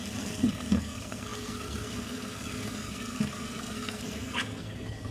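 Water running and splashing steadily in a live-bait well while its pump circulates the water, with a low hum underneath. A couple of light clicks come near the end.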